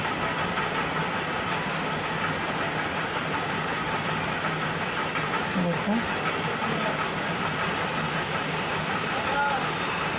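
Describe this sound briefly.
Steady background hiss. A few brief, faint voice-like sounds rise above it now and then.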